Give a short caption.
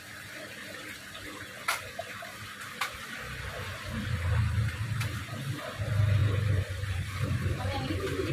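Steady running and splashing of aquarium water from the tank's filter circulation.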